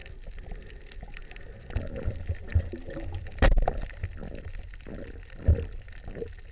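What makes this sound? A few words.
speargun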